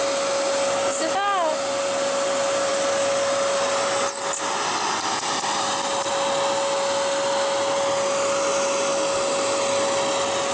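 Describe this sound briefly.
Vacuum cleaner running steadily, its motor giving a constant even whine over a rushing airflow noise.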